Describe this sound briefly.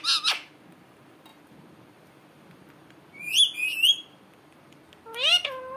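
Indian ringneck parakeet (rose-ringed parakeet) calling.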